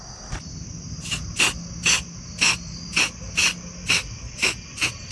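Aerosol spray-paint can sprayed in a quick series of short hissing bursts, about two a second, while the paint is dabbed onto a small area. Crickets or other insects chirp steadily in the background.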